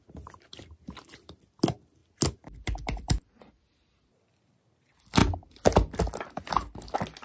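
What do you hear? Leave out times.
Thick white slime being squeezed, pinched and pressed by hands, giving rapid sticky clicks and little pops.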